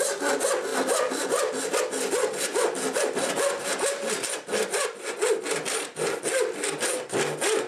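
Lenox 12-inch PVC/ABS handsaw cutting through black ABS pipe in a run of quick back-and-forth strokes, its teeth rasping on the plastic.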